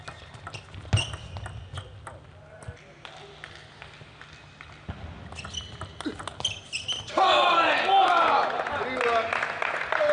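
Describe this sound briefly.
Table tennis ball clicking off bats and table in rallies.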